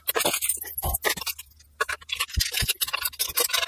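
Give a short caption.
Hands handling a plastic under-cabinet LED light fixture and its parts: irregular clicks, knocks, and scraping and rustling of plastic.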